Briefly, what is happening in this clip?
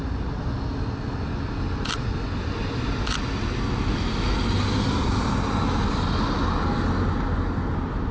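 City street traffic.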